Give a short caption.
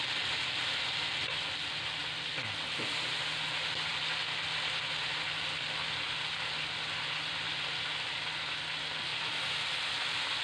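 Pork pieces sizzling in a hot wok.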